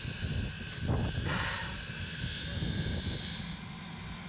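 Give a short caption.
1909 steam locomotive A 428 standing in steam with a steady hiss while it is turned on a hand-pushed turntable. A low rumble runs underneath, with a few low knocks from the turntable and a couple of brief rushes of steam.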